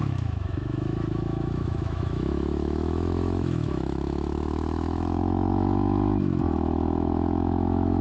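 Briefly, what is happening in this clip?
SSR SR125 pit bike's 125cc four-stroke single-cylinder engine running as the bike is ridden. Its pitch rises and falls repeatedly as the throttle is worked.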